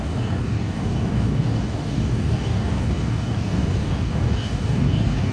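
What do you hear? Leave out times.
Steady background rumble and hiss, with a few short high beeps.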